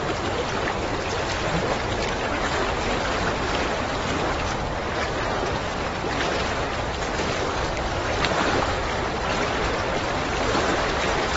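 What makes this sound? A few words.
ocean waves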